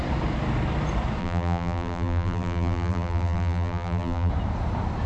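Steady low rumble of street traffic, even and unbroken, with no single passing vehicle standing out.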